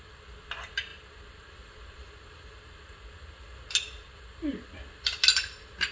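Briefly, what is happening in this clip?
Light metallic clicks and clinks from the small steel parking brake lever and a brake shoe of a drum brake being handled and fitted together: scattered single taps.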